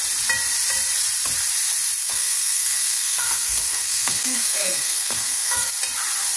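Sausage slices and chopped tomatoes sizzling in a hot frying pan, stirred with a wooden spatula that scrapes and taps irregularly against the pan.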